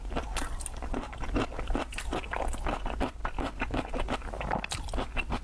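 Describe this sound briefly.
Wet chewing and mouth smacking of raw shrimp in chili oil, heard as a dense, irregular stream of small clicks and squelches.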